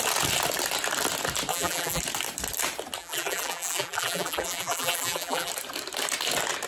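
Plastic and foil wrappers crinkling irregularly as small toy packets are unwrapped and handled by hand.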